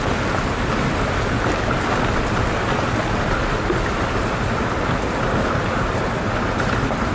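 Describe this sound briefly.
Steady rain falling, an even hiss with occasional sharp ticks.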